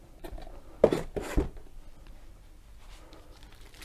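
Hands handling a rolled diamond-painting canvas in a sealed plastic bag: the plastic rustles and rubs, with two brief louder scrapes a little after a second in.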